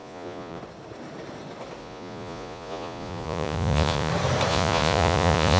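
JR Shikoku 2700 series diesel limited express approaching and passing close by. Its rumble and the rush of wheels on rail grow steadily louder and turn heavy and deep about four seconds in, with wheels clicking over the rail joints.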